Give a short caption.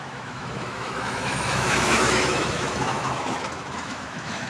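A Mercedes-Benz hooklift truck towing an empty trailer drives past.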